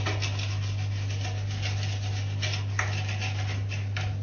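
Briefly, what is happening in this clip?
An old toothbrush scrubbing around the burner caps of a gas hob: a steady run of short, quick brushing strokes. A low steady hum runs underneath.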